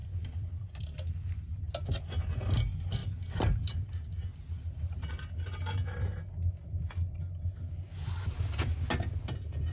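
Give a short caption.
A rusty cast-iron fireplace door and frame being handled and set in place, with metal clinks and scrapes against wood and stone.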